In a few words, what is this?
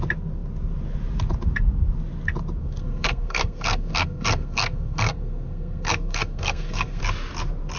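clicking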